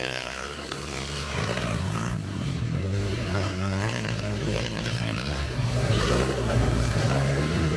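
Motocross dirt bike engines revving up and down as the bikes race around the dirt track. One bike passes close about seven seconds in, the loudest moment.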